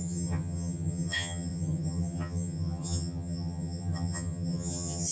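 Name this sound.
embers on plate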